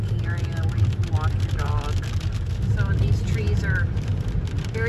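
Steady low road and engine rumble inside a car's cabin as it drives on rain-soaked roads, with a person talking over it now and then.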